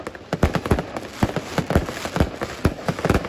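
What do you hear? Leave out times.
Aerial fireworks display: a dense, unbroken barrage of bursting shells and crackling sparks.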